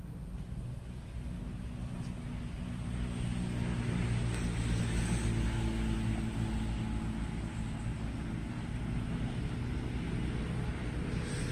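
Low, steady drone of a distant engine with a pitched hum, swelling about three seconds in and holding.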